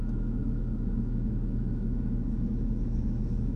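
Steady low hum of room background noise, with a brief soft hiss near the end.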